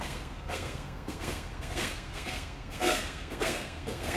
leipzig lindenau, bahnhof lindenau, baustelle
baustelle am bahnhof lindenau, baugeräusche, straszenbahn, keine züge.